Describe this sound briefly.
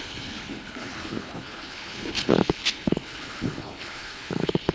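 Whiteboard duster rubbing across the board, wiping off marker writing in repeated strokes.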